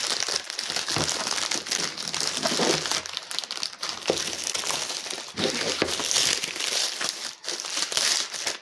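Grey plastic courier mailer bag crinkling and crackling continuously, with many sharp crackles, as it is opened by hand and the plastic-wrapped box is pulled out.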